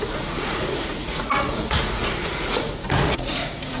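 Knife cutting a sheet of puff pastry in half on a cling-film-covered wooden board: three sharp taps, about one and a half, two and three seconds in, the last the loudest, over soft handling sounds.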